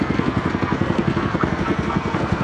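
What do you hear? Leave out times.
Engine of a ride-on cricket pitch roller idling steadily, with an even, fast beat and no revving.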